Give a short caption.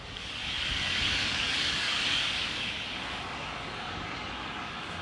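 Tank steam locomotive letting off steam.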